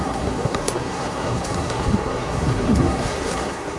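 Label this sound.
shotgun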